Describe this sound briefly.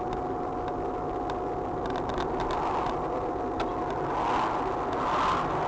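Steady vehicle running noise, engine and road, starting abruptly, with a few sharp clicks scattered through it.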